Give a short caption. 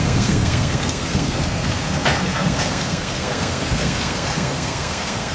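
Heavy rain mixed with hail pelting wet paving tiles: a dense, steady hiss full of small sharp ticks from hailstones striking the ground.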